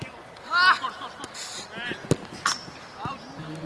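Short shouts from footballers calling during a passing drill, with several sharp thuds of a football being kicked, the loudest a little over two seconds in.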